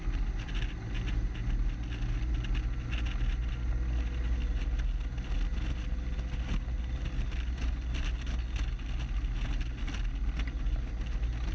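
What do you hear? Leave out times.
Jeepster cruising on a highway, heard from a hood-mounted camera: steady engine and road noise under heavy low wind rumble and buffeting on the microphone.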